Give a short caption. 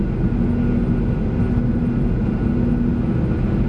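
Cabin noise of a Sukhoi Superjet 100 taxiing, its PowerJet SaM146 turbofans at low power: a steady drone with a low hum and a few higher tones, heard from a seat beside the wing.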